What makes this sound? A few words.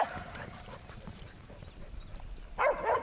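dog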